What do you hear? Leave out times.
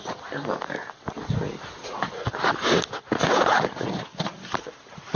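Indistinct voices, with the scuffs and clicks of a handheld phone being carried while someone walks.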